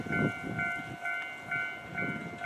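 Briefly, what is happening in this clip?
Amemiya-built 1928 narrow-gauge forest-railway steam locomotive working slowly, its exhaust chuffing in a slow, even beat, with a level-crossing warning bell ringing in a steady pulse over it.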